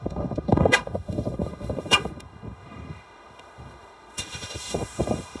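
Two short horn chirps from a 2021 Jeep Grand Cherokee, about a second apart, as its key fob is used for remote start. About four seconds in, a steady running noise sets in as the engine starts and runs.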